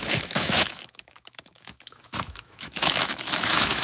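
Plastic bags and packaging crinkling and rustling as goods are rummaged through by hand, with a quieter stretch of small clicks and knocks in the middle before loud rustling again near the end.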